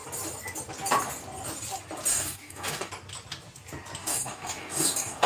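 Irregular clicks and metallic clinks of hand tools knocking against engine parts.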